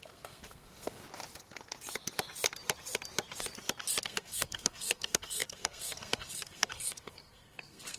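Hand sprayer head on a plastic bottle being pumped rapidly, a quick run of sharp clicks with spritzes, about four a second, starting about one and a half seconds in and stopping shortly before the end.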